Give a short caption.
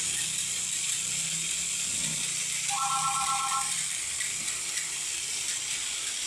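Model railway trains running: a steady metallic rattle and whir of small electric locomotives and their wheels on the track.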